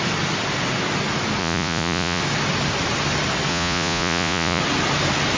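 Steady rushing hiss of a running continuous crayfish fryer line, with axial cooling fans blowing over the conveyor of fried crayfish.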